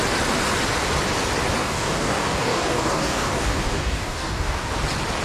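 Waves surging and washing over shoreline boulders: a steady rushing of surf.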